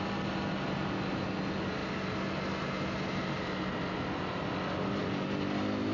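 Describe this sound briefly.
Zontes G155 Scrambler's single-cylinder engine running under way, its pitch falling as the throttle is rolled off and rising again under acceleration several times, with steady stretches between.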